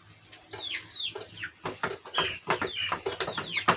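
Domestic chicks peeping over and over: short high chirps that each fall in pitch, a few every second.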